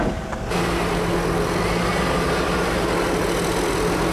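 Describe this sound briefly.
Jeep Wrangler's V6 engine running as the truck crawls over rocks.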